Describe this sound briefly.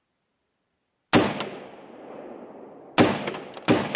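Three rifle shots from an AR-style rifle fitted with an Atlas muzzle brake, each trailing off in a long rolling echo.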